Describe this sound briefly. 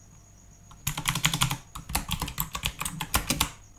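Typing on a computer keyboard.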